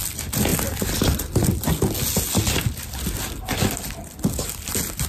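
Clear plastic cling film crinkling and rustling in small irregular crackles as hands fold it over the edges of a printed photo on paper and press it down to seal it.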